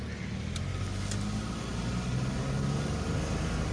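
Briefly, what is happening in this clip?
Car engine running and road noise heard from inside the cabin as the car drives along, growing gradually louder.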